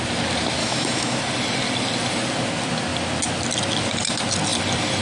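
Ice being sucked and chewed in the mouth: a few faint clicks and crunches, a small cluster near the end, over a steady low hiss.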